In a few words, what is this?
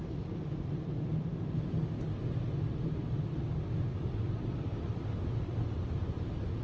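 car wash dryer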